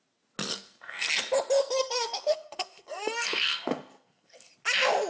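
A 7-month-old baby belly-laughing in several bursts separated by short pauses, with a run of quick repeated laugh pulses about a second in.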